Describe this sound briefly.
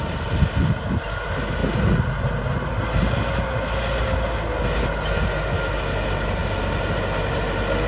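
Small crawler bulldozer's diesel engine running steadily as it pushes a load of soil with its blade. A low rumble.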